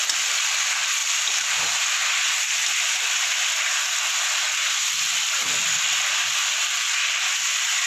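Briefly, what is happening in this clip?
Cauliflower and potato sizzling as they fry in oil in an aluminium kadai while being stirred.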